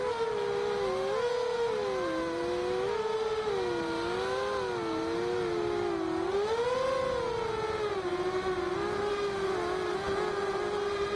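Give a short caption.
Walkera Rodeo quadcopter's electric motors and propellers whining.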